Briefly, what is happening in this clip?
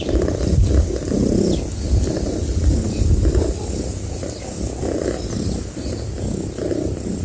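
Domestic cat purring faintly during nursing, a low, continuous rumble in repeated pulses.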